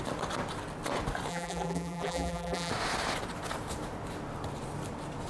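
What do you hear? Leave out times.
A cluster of sharp clicks and knocks from handling a camera gimbal and its box.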